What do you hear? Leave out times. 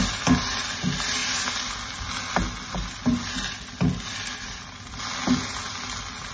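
Cubes of pork in soy sauce sizzling in a non-stick wok while a wooden spatula stirs them.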